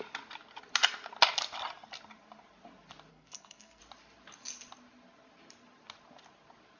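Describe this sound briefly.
Small plastic clockwork toy car being handled and screwed back together.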